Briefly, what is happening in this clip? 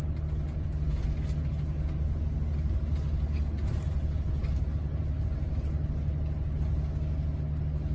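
Cabin noise on the upper deck of a Scania double-decker coach cruising on the highway: a steady low drone of engine and road rumble that stays even throughout.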